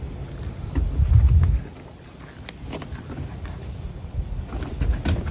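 Low rumbling and faint scattered clicks, then in the last second a cluster of sharper clicks and rustling as a cast net with a weighted lead line is swung into a throw.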